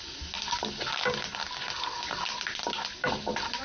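Panch phoron seeds and bay leaves frying in hot mustard oil in a kadai: a faint sizzle under many sharp, irregular crackles and pops.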